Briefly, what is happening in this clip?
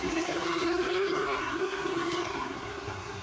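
Lightning sprint cars' motorcycle engines racing on a dirt oval, several high-revving engines at once, their pitch rising and falling through the turns.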